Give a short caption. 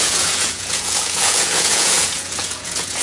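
Clear plastic packaging crinkling and rustling as it is handled and opened by hand, in uneven swells.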